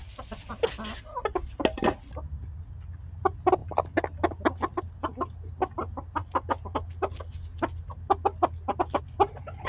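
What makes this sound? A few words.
chicken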